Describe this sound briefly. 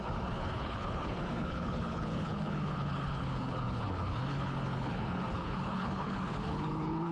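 Yamaha Tracer 900's 847 cc inline three-cylinder engine under way, over heavy wind and road rush.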